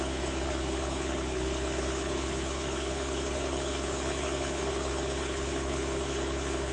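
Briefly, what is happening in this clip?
Porsche 911 Targa GTS flat-six engine on a cold start.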